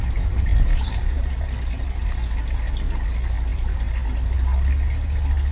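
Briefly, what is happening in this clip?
A steady low wind rumble on the microphone under a faint, even hiss, with a couple of faint high chirps.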